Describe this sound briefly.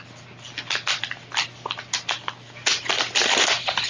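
A sheet of paper being rolled into a tube by hand: irregular crinkling and rustling.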